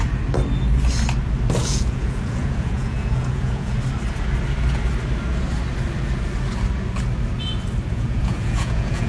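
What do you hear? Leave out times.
A steady low hum with a few faint clicks and rustles as cigarettes are pulled out of a cardboard cigarette pack.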